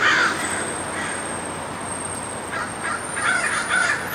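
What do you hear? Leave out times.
A flock of American crows cawing: several runs of quick, repeated caws with short pauses between them.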